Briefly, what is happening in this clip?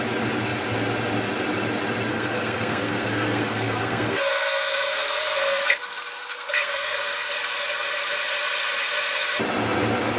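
Metal lathe running while a three-flute core drill in the tailstock cuts steadily into an aluminium casting, opening up a pilot hole: a smooth, even cutting sound over the lathe's hum, with no chatter.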